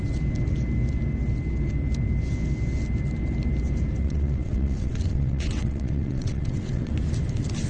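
Shinkansen bullet train running, heard from inside the passenger cabin: a loud, steady low rumble, with a thin steady high tone during the first half and a few brief clicks.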